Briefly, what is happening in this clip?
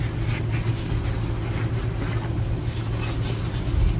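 Rustling of a piece of quilting fabric being unfolded and handled, heard as a series of soft, irregular brushing sounds over a steady low hum.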